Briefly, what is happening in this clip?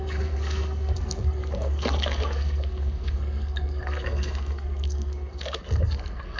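Kayak paddle strokes in calm river water: the blades dip in.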